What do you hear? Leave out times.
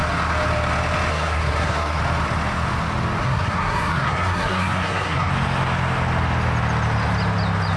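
Farm tractor's diesel engine running steadily.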